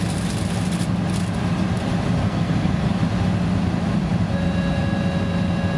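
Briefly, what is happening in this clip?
Die-cutter waste extraction and shredding system running, with a loud steady machine hum.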